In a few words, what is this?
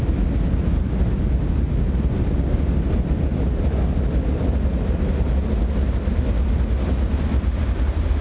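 vehicle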